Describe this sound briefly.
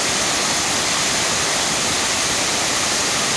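A tall, wide waterfall in full flow pouring onto rocks: a steady, even rush of falling water that does not let up.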